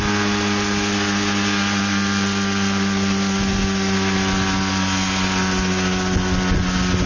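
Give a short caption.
AW 95 single-seat ultralight helicopter running while it hovers just above the ground, its engine and rotor making a loud, steady drone.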